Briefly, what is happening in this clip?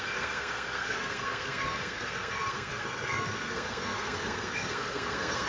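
Model electric train running on a store demo layout: a steady rushing clatter of its motor and wheels on the track, with faint short tones coming and going.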